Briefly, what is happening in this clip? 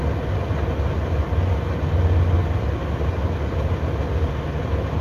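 Steady low rumble inside a car cabin.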